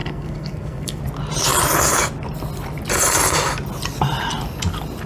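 Two loud slurps of udon noodles and hot broth, about one and a half seconds in and again about a second later, with faint small clicks between.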